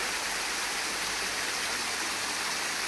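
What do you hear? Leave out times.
Water pouring over a low stone weir in a shallow stream.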